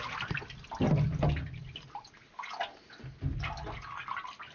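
A freshly caught flounder dropped into a boat's live-well tank: a sudden splash at the start, then water sloshing and dripping as the fish moves about in the tank, with another strong splash about a second in.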